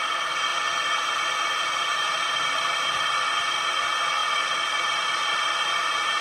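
Laser marking machine running while it engraves a steel hex nut on a rotary chuck: a steady, even hiss with several faint steady whines in it, unchanging throughout.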